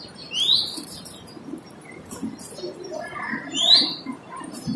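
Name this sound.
bulbul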